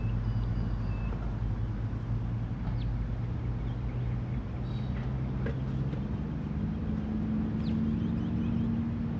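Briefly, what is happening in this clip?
An engine running steadily at low speed, its hum shifting a little in pitch, with bird chirps in short runs over it.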